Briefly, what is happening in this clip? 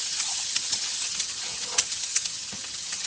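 Bottle-gourd skin strips and vegetables sizzling steadily in a hot frying pan while being stirred and tossed with a spatula, with scattered short clicks and scrapes of the spatula against the pan.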